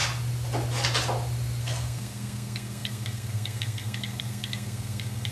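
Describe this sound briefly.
Smartphone touchscreen keyboard clicking as a text message is typed.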